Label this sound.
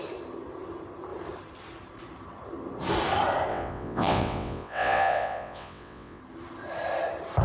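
breathing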